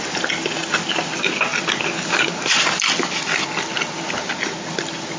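A person chewing a mouthful of hamburger, with faint scattered clicks and two sharper clicks about two and a half seconds in.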